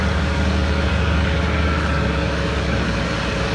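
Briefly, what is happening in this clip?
Diesel engines of a tracked bulldozer and a wheel loader working on sand: a steady low drone whose pitch shifts a few times as the engines rev up and settle.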